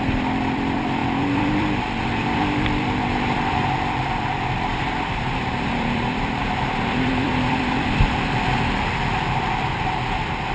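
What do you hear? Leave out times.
KTM 525 EXC enduro bike's single-cylinder four-stroke engine running under way, its note stepping up and down with throttle and gear changes, heard from a helmet camera.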